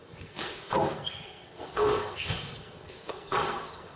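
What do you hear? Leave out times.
A squash ball being struck back and forth in a rally.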